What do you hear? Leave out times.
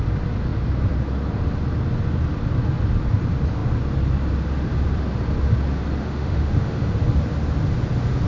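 Steady low rumble of city street traffic.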